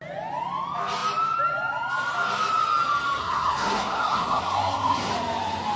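Emergency-vehicle sirens wailing: two or more overlapping tones that rise and fall slowly, over a low steady hum.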